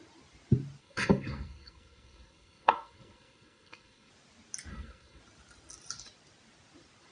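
Soft knocks and clicks of eating at a table: a glass set down, then pieces of nyama choma (roast meat) handled and bitten, with quiet spells in between.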